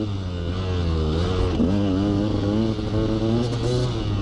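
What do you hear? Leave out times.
2016 KTM 200 XC-W's two-stroke single-cylinder engine running as the bike is ridden.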